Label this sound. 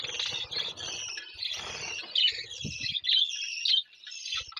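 budgerigar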